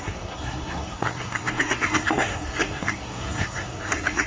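Ducks quacking in quick runs of short calls, one run about a second in and a denser one near the end. A single sharp click a little after the middle.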